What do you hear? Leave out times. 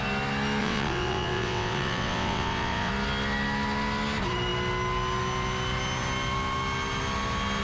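Porsche 911 GT3 Cup (992)'s naturally aspirated 4.0-litre flat-six, heard from inside the cockpit at racing speed.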